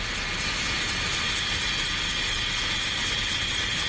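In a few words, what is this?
helicopter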